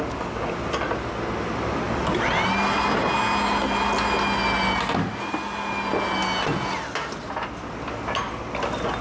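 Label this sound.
power tool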